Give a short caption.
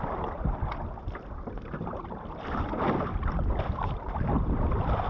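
Water sloshing and splashing against the hull of a Kamanu Composites one-person outrigger canoe as it is paddled through chop, the paddle blade dipping into the water with each stroke, with wind buffeting the microphone.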